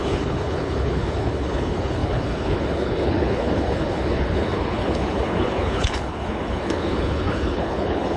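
Steady wind noise buffeting the microphone outdoors, with a single sharp knock about six seconds in.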